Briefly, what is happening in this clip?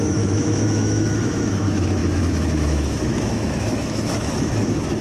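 Home-built electric snowmobile under way on a snow trail: a steady running noise from the track and drivetrain.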